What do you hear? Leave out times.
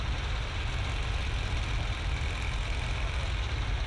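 A diesel train engine idling, a steady low rumble with a faint high whine running over it.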